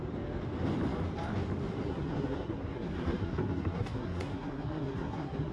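New York City Subway 7 express train heard from inside the car while it runs at speed: a steady rumble of wheels on rails, with scattered clicks of the wheels passing over rail joints.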